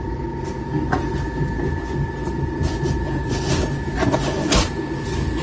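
Foam packing insert being rubbed and pulled out of a laser engraver's enclosure, with a single sharp knock about four and a half seconds in. A faint steady hum runs underneath.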